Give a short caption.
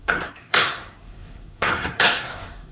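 Hard plastic parts of a Dyson cordless-vacuum docking station being pushed, clipped and snapped together, giving a long series of sharp clicks and knocks, some single and some in quick clusters.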